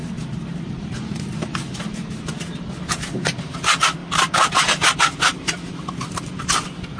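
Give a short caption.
A steel trowel scraping and tapping through wet cement mortar, spreading and combing the bed for floor tiles.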